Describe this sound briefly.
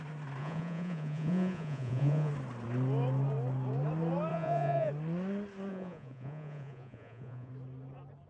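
Rally cars driven hard on loose-surface stages, engines revving high and dropping back with gear changes and lifts.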